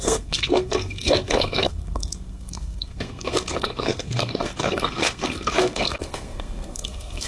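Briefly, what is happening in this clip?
Close-miked chewing of sauced seafood: wet, sticky mouth sounds packed with sharp crackling clicks. It goes in bursts, with a few short lulls between bites.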